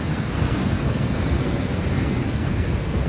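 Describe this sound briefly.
Sea surf breaking and washing over shoreline rocks: a steady rush of noise, with a low rumble of wind on the microphone.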